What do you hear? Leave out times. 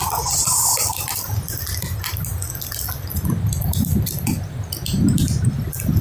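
Rough, muddy surf washing on the beach with wind buffeting the microphone in an uneven low rumble. Many sharp, drip-like ticks are scattered throughout.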